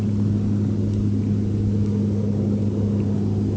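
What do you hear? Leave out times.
A steady low hum at two fixed pitches, unchanging throughout, over a faint even rustle.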